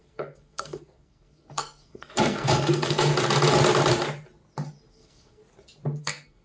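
Old black domestic sewing machine stitching a seam through cotton fabric in one run of rapid needle strokes lasting about two seconds, with a few short clicks before and after it.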